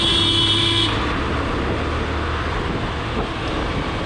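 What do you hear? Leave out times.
Motorcycle engine running while riding in traffic, with steady wind and road noise.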